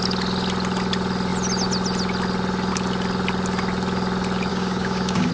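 Small electric motor of a miniature DIY machine running with a steady hum while red liquid pours down a chute into a small tin bucket. The hum gives way to other sound near the end.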